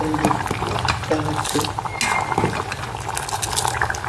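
Chickpea curry bubbling at the boil in an aluminium pot, with many small pops and one sharper click about two seconds in.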